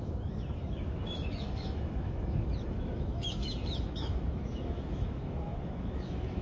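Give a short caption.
Outdoor background noise with birds calling now and then.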